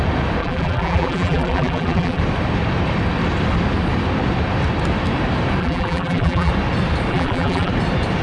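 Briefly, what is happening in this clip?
Empty coal hopper cars of a freight train rolling past, a steady loud rumble of steel wheels on rail.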